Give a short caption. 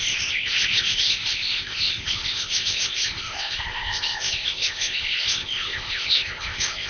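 Many aviary birds chirping and calling at once, a dense unbroken chatter.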